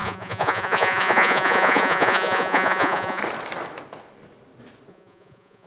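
Audience applauding for about four seconds, swelling quickly and then dying away.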